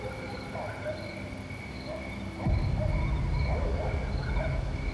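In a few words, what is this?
crickets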